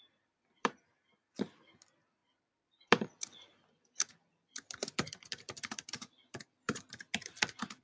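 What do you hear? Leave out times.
Typing on a computer keyboard. A few separate key clicks come first.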